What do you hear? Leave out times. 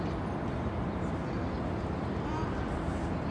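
Steady outdoor street ambience: a low hum of traffic with the murmur of indistinct voices of people nearby.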